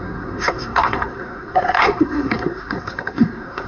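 Several scattered plastic clicks and light knocks as a plastic paintbrush-cleaning gadget is handled and its parts are fitted together and set down.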